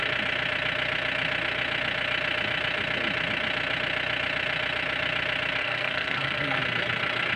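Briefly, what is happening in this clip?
Safari vehicle's engine idling steadily.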